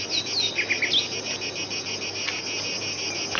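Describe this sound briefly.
Steady high chirring of insects.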